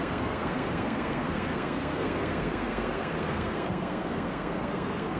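Loud, steady rush of running water from an underground stream inside a cave.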